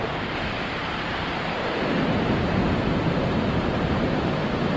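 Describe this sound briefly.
Ocean surf breaking and washing up a beach.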